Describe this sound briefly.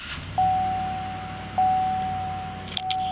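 Truck dashboard warning chimes ping.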